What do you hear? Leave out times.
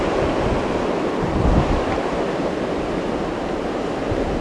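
Fast river water rushing over rocks in a steady noise.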